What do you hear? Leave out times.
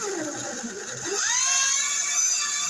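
Power drill with a wide wood bit boring into a pine plank. The motor whine dips and rises again and again as the bit bites into the wood and clears chips.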